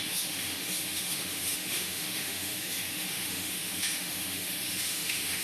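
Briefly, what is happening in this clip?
A plywood veneer paving line and its electric motors running steadily in a factory, a constant hum under a dense hiss. Frequent light clacks come through as wooden veneer strips are handled on the conveyor.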